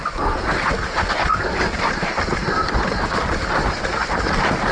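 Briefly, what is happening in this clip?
Mountain bike descending a dry dirt trail. The tyres roll over dirt, leaf litter and bumps, and the bike rattles with many small knocks and clicks over the rough ground.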